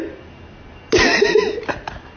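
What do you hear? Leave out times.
A woman's voice without words.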